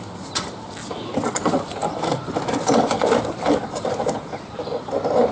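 Length of plastic guttering being handled and fitted into its brackets: irregular clicks, taps and rattling knocks of plastic on plastic, busiest about three seconds in.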